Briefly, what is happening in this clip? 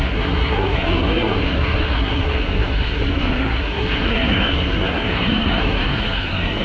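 Boeing 767-200ER jet airliner passing overhead: the steady low rumble and hiss of its twin turbofan engines, with a faint high whine.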